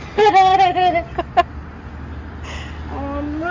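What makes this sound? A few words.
human voice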